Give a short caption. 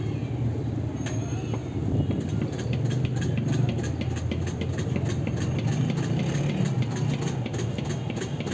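Egg-dipped shami kababs sizzling and crackling in oil on a large flat griddle, over a steady low rumble of street traffic and voices.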